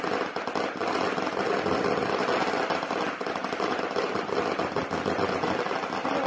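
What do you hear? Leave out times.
Ground fountain firework going off with a dense, rapid crackling, like a stream of tiny firecrackers.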